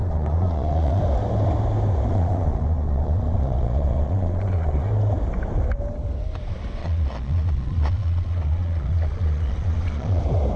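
Wind buffeting the microphone with a heavy rumble, heaviest in the first half, over small waves breaking and washing on a pebbly shore, with a few sharp clicks in the second half.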